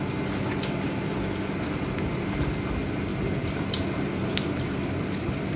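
Wet squishing of a hand rubbing thick yogurt-and-spice marinade into a raw leg of mutton on a steel platter, with a few faint clicks, over a steady low hum.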